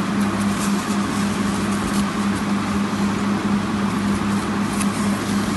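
Steady low electrical hum with room hiss, broken by faint scattered ticks and scratches.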